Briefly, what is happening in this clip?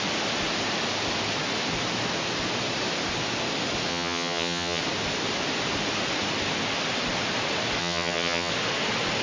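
Kadiyanlena Falls rushing.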